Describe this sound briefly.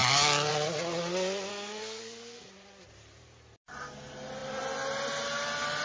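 A Toyota rally car's engine accelerating hard away, its pitch climbing as it fades into the distance.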